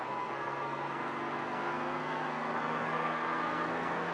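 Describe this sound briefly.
A Datsun 280Z's 2.8-litre straight-six pulls uphill, heard from inside the cabin.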